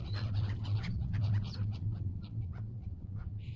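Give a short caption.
Gulls calling in flight: a string of high, wavering mewing calls, several overlapping, over a steady low rumble.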